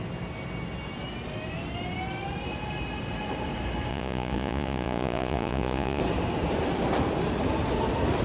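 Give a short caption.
A Market-Frankford Line subway train pulling away from the platform.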